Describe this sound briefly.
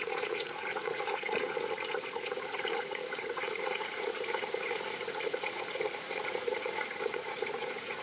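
Small stream of water falling from a bamboo spout onto stones into a pond, a steady trickling splash.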